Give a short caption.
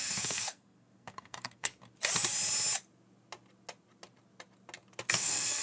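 Cordless drill-driver with a long screwdriver bit backing screws out of a plastic multimeter case.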